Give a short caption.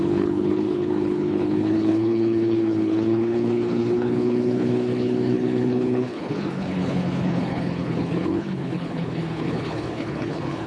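ATV engine running under throttle on a dirt trail.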